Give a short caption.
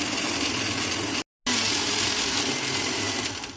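Bajaj FX10 food processor's mixer-grinder jar wet-grinding soaked poppy seeds, almonds and fennel into a paste.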